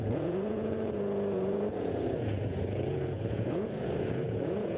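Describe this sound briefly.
Demolition derby car's engine.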